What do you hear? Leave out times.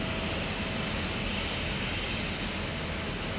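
Airbus A350-900's Rolls-Royce Trent XWB jet engines running at idle: a steady rush with a faint whistle that comes and goes.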